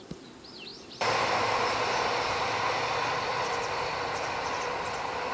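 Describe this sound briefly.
A flock of tree sparrows chirping: many short, high chirps and a few wavering calls over a faint background hiss.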